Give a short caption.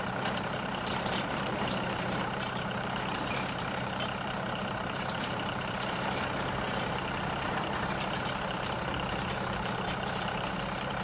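Small motor running steadily while it spins a wheel of brush arms over a sandy surface.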